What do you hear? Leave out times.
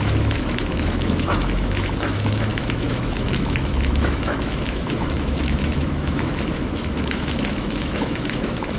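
Steady rain falling, a constant hiss with many individual drops ticking through it.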